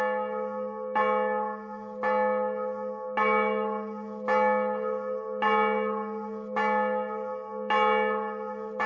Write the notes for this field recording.
The Bonlez bell manually ringed in the tower. It's a very poor system and dirty place. This is not ringed frequently, unfortunately.